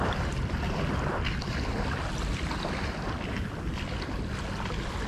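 Wind rumbling steadily on the microphone over gently lapping water, with a few faint clicks.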